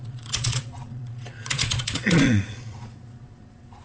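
Computer keyboard keys being pressed: a few clicks about half a second in, then a quick run of clicks followed by a short, louder sound that falls in pitch just before the middle. A steady low hum sits beneath.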